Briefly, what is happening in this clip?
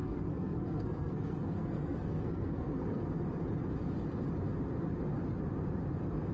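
Steady cabin noise inside an Airbus A320neo: even engine and air noise with a low hum, unchanging throughout.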